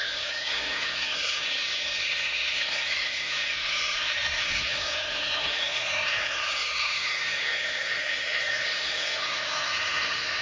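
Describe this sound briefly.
Thunder Tiger 30 nitro RC helicopter flying: its two-stroke glow engine and rotor head running with a steady high-pitched whine. The higher overtones waver and sweep up and down as the helicopter moves about.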